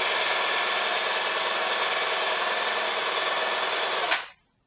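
Bosch GSR 12-2 cordless drill running at a steady speed, turning the rotor of a homemade magnetic generator coupled to its chuck. It starts abruptly and stops about four seconds in, with a click as it winds down.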